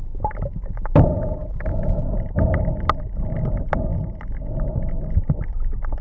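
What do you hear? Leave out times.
Water noise heard by a camera held just under the surface.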